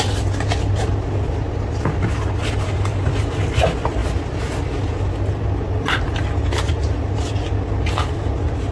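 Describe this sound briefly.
Hands handling paper and cardboard packaging: a paper shopping bag, a cardboard gift box and tissue paper rustling and crinkling.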